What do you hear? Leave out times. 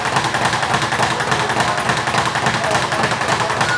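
Speed bag being punched in a fast, unbroken rhythm of sharp impacts, the bag rebounding off the wooden board of a First Rate Boxing speed bag platform.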